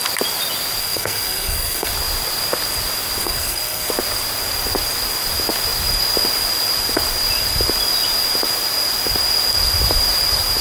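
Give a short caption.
Steady high-pitched insect buzz throughout.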